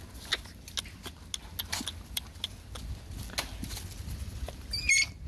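Puppies scuffling on dry leaves and twigs while being rubbed by hand: irregular sharp crackles and clicks over a low rumble, with a short high-pitched squeal about four and a half seconds in.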